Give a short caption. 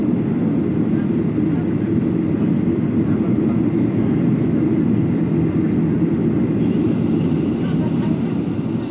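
Airliner cabin noise heard from a window seat during landing.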